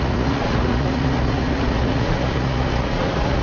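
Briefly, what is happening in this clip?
Nissan Micra rally car's engine pulling hard on a gravel stage.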